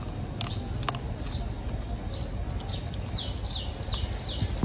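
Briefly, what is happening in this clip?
Outdoor ambience with a steady low rumble of wind on the microphone and a few sharp clicks. A bird calls a quick run of about six short falling chirps.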